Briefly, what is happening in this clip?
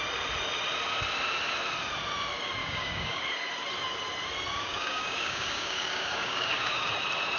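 Small battery-powered electric motor and gearing of a Playmobil RC diesel shunter whining as the locomotive runs along plastic track. The pitch rises and falls as it goes.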